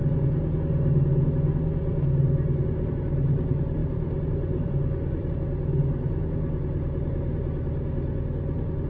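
Mitsubishi 4M41 3.2-litre four-cylinder turbo-diesel idling steadily at a raised speed of about 1,150 rpm while its ECU runs small injection quantity learning, heard from inside the cab as a low rumble. Near the end a deeper rumble swells and the sound grows louder.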